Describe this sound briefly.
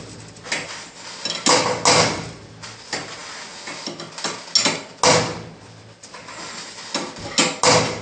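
Garage door torsion spring being worn a turn at a time with steel winding bars.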